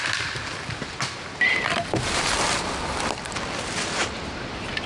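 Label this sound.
bow saw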